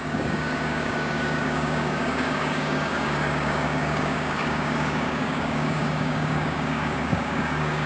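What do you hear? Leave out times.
Fendt 820 Vario tractor running steadily while pulling a Jako slurry tanker and Veenhuis injector that is injecting slurry into grassland.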